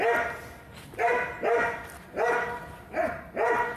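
Dog barking repeatedly: about seven fairly high-pitched barks in quick succession at an uneven pace.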